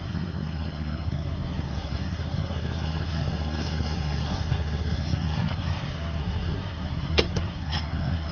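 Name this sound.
truck engine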